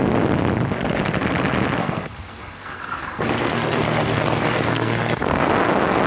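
Battle sound on an old newsreel soundtrack: dense gunfire with a short lull about two seconds in, then rapid machine-gun fire. Near the end comes the loudest part, a broad rush of explosions.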